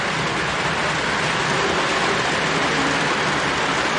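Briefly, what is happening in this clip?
Post-war toy model train, a Santa Fe war-bonnet diesel A-B pair pulling eleven cars, running on its track: a steady rolling noise of metal wheels on the rails.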